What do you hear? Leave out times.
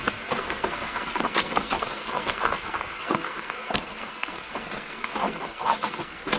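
Mountain bike riding fast down a rough trail: a steady rush of wind and tyre noise, with a constant patter of rattles and knocks from the bike over rocks and roots.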